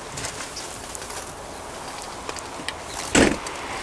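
The rear liftgate of a 2014 Mitsubishi Outlander Sport being closed, shutting with one loud thud near the end.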